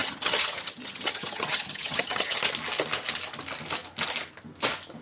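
Plastic packaging crinkling in the hands: a dense run of fast, sharp crackles lasting about four seconds, then two or three single crackles near the end.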